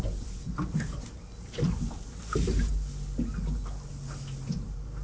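Small waves lapping and knocking irregularly against the hull of a drifting motorboat, over a steady low wind rumble on the microphone.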